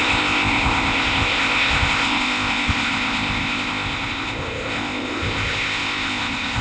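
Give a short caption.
Dual-sport motorcycle engine running under way, its pitch rising and falling with throttle and gear changes, over a steady rushing noise.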